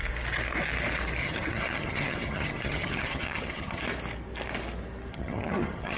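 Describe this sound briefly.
A fabric medical trauma bag and the wrapped supplies in its mesh pockets rustling and crinkling as they are handled and the flap is folded shut, with a few light knocks.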